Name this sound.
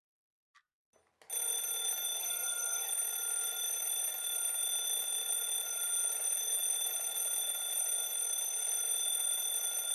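alarm clock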